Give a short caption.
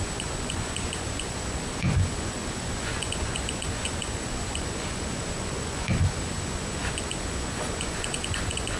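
First-generation Nest Learning Thermostat being used to key in a password: runs of faint ticks as the outer ring is turned from character to character, and four louder clicks as the unit is pressed in to select a character.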